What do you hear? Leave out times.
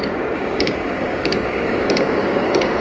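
Electroputere 060-DA (LDE2100) diesel-electric locomotive with its Sulzer engine running as it slowly hauls a freight train in, a steady rumble growing slightly louder.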